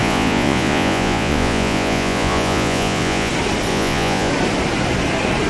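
Steady rumble of vehicle traffic and running engines, an even noise with no clear breaks or distinct events.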